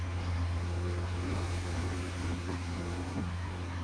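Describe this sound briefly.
Komatsu PC220 hydraulic excavator's six-cylinder diesel engine running, a loud steady low drone, while the boom and arm swing out to dig.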